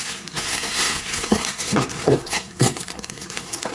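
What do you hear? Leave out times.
A clear plastic bag crinkling and rustling as it is pulled off a headset.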